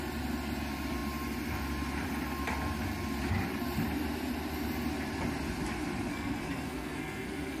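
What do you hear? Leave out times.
Komatsu PC195 hydraulic excavator's diesel engine running steadily while it works, with scattered sharp knocks.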